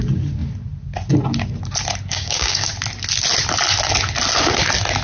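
A foil-lined Topps Chrome Platinum baseball card pack wrapper torn open and crinkled by hand: dense, irregular crackling that starts about half a second in.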